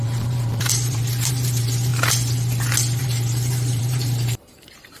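Kitchen scissors snipping kimchi on a plate: a few sharp metal clicks spaced about a second apart, over a steady low hum that cuts off abruptly near the end.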